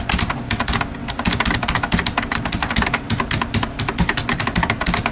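Keyboard typing: a rapid, irregular run of key clicks that stops abruptly near the end.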